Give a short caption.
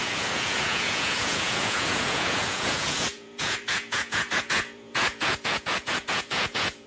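Compressed-air blow gun at about 90 PSI blasting a steady hiss of air through a window air conditioner's coil fins, blowing the sprayed-on cleaner and loosened grime out.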